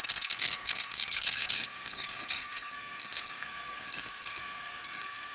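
Small paintbrush scratching across textured canvas in rapid, irregular strokes, a dry high-pitched scraping that thins out and stops near the end.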